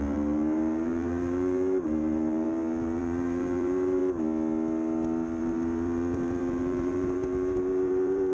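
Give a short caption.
300-class racing motorcycle engine at speed, its revs repeatedly climbing and dropping, with sudden dips and steps in pitch as it slows for corners and changes gear.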